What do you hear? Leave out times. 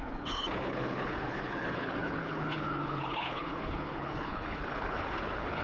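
Steady engine and rail-yard noise, with a few steady tones over a constant rumble.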